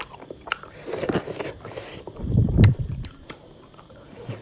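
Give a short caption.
A person eating close to the microphone: irregular chewing and biting sounds, some of the bites crunchy.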